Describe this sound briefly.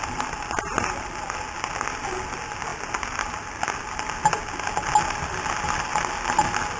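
Celery, bacon and garlic frying in a pan.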